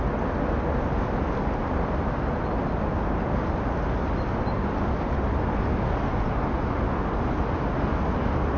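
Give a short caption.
Steady low drone of a Project Q-040A river cruise motor ship's engines passing close by, with a faint hum over a constant outdoor rumble.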